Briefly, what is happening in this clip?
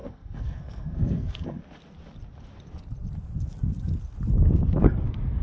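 Gusty wind buffeting the microphone.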